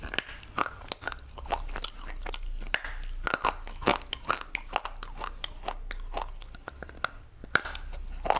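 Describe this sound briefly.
Close-miked biting and chewing of brittle white slate bar: a dense run of sharp, dry crunches and crackles as pieces are bitten off and ground between the teeth.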